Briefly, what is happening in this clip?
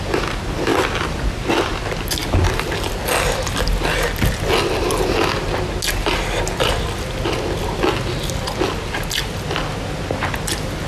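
Close-up chewing and biting of crisp food, stir-fried broccoli with shrimp, fried chilies and fresh lettuce, with many short crunches spread throughout and some lip and mouth sounds.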